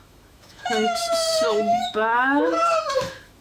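A cat meowing: two long meows of about a second each, the second wavering in pitch.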